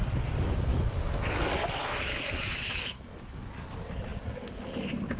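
Rumble of longboard wheels on asphalt under wind rushing over the camera microphone during a downhill run. A bright hiss comes in about one and a half seconds in and cuts off suddenly about three seconds in, after which the sound is quieter.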